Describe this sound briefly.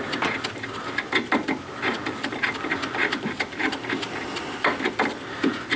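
Irregular small metallic clicks and rubbing as gloved fingers handle and thread the adjustment screw and nut on a parking-brake bell crank.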